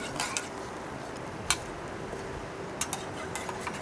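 A spoon stirring coffee in a metal cup, clinking now and then: a few light clicks, with one sharper clink a little under two seconds in and a few more near the three-second mark, over a steady background hiss.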